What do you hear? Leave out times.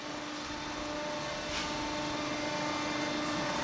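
Steady drone of a sugar beet sampling gantry and its truck as the steel probe works in the load.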